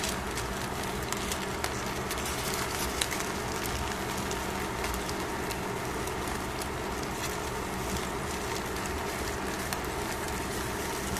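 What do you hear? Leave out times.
Salted fish fillets sizzling on aluminium foil in a metal pan, a steady hiss over a faint hum, with scattered light clicks from a wooden spatula and tongs.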